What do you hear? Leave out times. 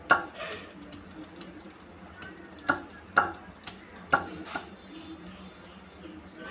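Stone grinder (nora) knocking on garlic cloves and ginger on a flat stone grinding slab (sil), crushing them.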